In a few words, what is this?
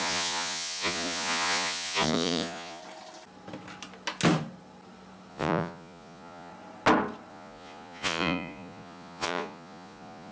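sizzling food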